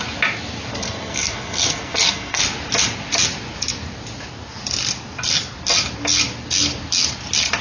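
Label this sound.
ratchet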